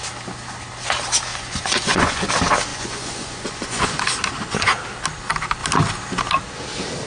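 Handling of a paper instruction booklet on a tabletop: scattered short clicks, taps and paper rustles as the pages are opened and pressed flat, in two small clusters.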